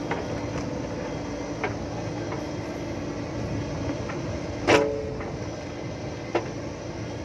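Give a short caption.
JCB backhoe loader's diesel engine running with a steady hum while the backhoe bucket digs loose gravel. Scattered knocks sound through it.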